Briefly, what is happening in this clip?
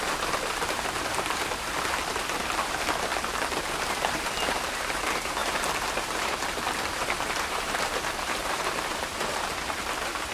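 Steady rain falling, a dense patter of drops hitting a surface, easing off slightly over the stretch.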